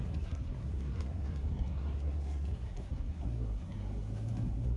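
A Maruti 800's three-cylinder petrol engine running as the car is driven: a steady low rumble, with a brief change in pitch about three and a half seconds in.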